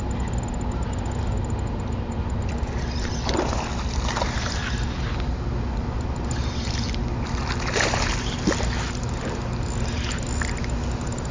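A baitcasting reel being cast and reeled in, with a few light clicks and rattles, over a steady low rumble.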